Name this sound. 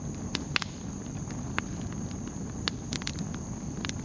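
campfire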